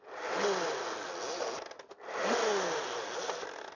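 Nerf Zombie Strike Rev Reaper blaster worked twice by its slide handle: each stroke spins its geared saw-blade disc with a loud whirring rattle lasting about a second and a half.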